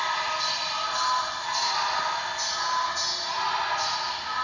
Stephen and Peter Sachs Museum, St. Louis, Missouri, USA - Welcome Home Habitat
"Welcome Home Habitat" sound installation by Kevin Harris. Part of the Botanical Resonance: Plants and Sounds in the Garden exhibition in the Henry Shaw Museum (renamed the Stephen and Peter Sachs Museum after its restoration) at the Missouri Botanical Gardens.
Missouri, United States, 6 August 2022, ~14:00